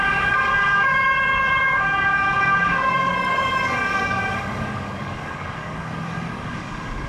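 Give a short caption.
Sirens of Swedish emergency vehicles: alternating two-tone notes stepping up and down over a steady held tone, as several sirens overlap.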